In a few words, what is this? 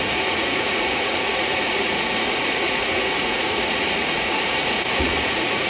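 ducted fan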